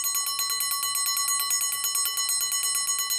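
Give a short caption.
Westclox Big Ben alarm clock's alarm ringing: its hammer beats rapidly and evenly on the bell, a continuous metallic ringing that keeps up without a break.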